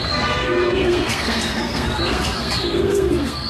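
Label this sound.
pigeon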